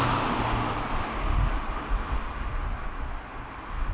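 A Mercedes-Benz CLA drives past and away. Its engine note is steady at first, then breaks into a deep, uneven exhaust rumble that fades as the car moves off.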